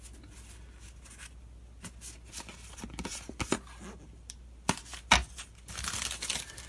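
Pokémon trading cards and their packaging being handled: a few faint clicks and rustles, then louder, denser crinkling and rustling about four and a half seconds in.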